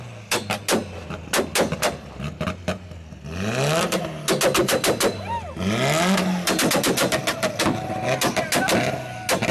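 Modified car's engine revved while parked, rising twice about three and five and a half seconds in, with rapid loud pops and bangs from the exhaust throughout.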